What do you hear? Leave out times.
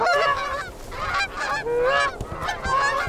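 A flock of Canada geese honking, many short calls overlapping one another.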